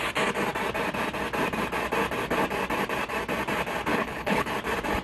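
Spirit box sweeping through radio frequencies: a steady hiss of static, chopped about seven or eight times a second.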